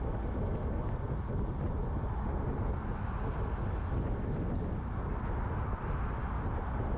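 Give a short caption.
Steady rushing wind and road noise on a bicycle-mounted camera's microphone while a road bike is ridden at speed.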